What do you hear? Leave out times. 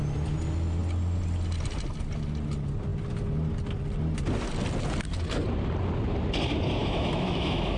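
Semi truck's diesel engine running, heard from inside the cab.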